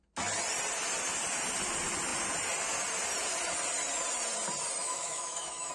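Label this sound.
miter saw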